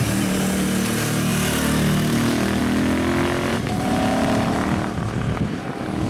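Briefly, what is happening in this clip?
Royal Enfield Shotgun 650's 648 cc parallel-twin engine being ridden briskly.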